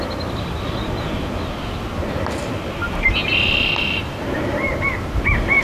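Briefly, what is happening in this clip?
Wild songbirds calling.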